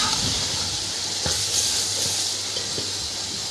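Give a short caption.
Tomato, onion and chilli masala sizzling in hot ghee in a large aluminium pot, a steady high hiss. A metal ladle stirs it, giving a few short scrapes and knocks against the pot.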